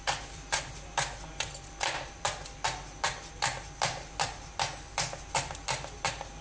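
A chef's knife slices a green bell pepper on a wooden cutting board. The blade knocks on the board in an even run of about two to three taps a second.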